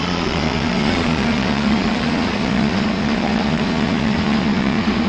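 Diesel engine of a Volvo 220E tracked excavator running loud and steady close by, its hum rising a little in pitch about one and a half seconds in.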